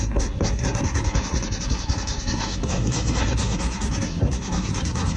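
Coloured pencil scratching and rubbing on drawing paper in short hair-like strokes, with a few faint clicks.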